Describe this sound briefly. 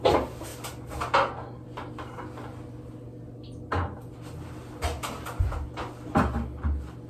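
Handling noises from tiling work: scattered light knocks and rubbing as a wet sponge is worked over wall tile and an orange plastic bucket is picked up and handled.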